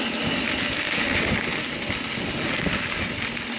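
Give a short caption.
Steady rush of wind on a camera microphone during a mountain-bike ride on a dirt track, with frequent knocks and rattles from the bike over rough ground.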